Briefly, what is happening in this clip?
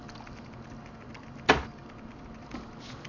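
A short slurp of drinking from a blender jar.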